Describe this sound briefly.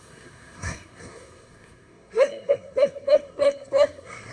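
French bulldog puppy whining.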